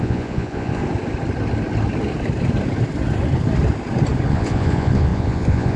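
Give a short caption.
Uneven low rumble of wind buffeting the microphone, mixed with the steady noise of distant engines.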